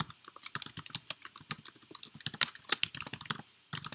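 Computer keyboard typing: a quick, uneven run of key clicks as an email address is typed, with a short pause about three and a half seconds in before the typing resumes.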